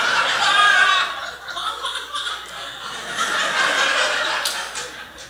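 Audience laughing, loudest at first and dying away over a few seconds.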